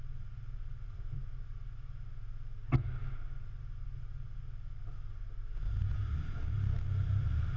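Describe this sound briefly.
BMW E46 330Ci's 3.0-litre straight-six, fitted with a Bastuck aftermarket exhaust, idling with a steady low rumble in an underground garage.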